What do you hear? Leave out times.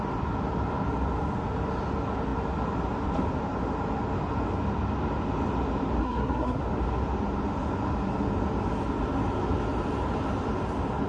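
Steady hum of road traffic heard from high above the streets, cars and buses passing without a break.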